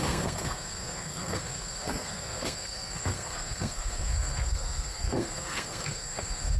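Steady high-pitched chirring of insects, with a few light knocks and clatter scattered through it from belongings being handled and packed.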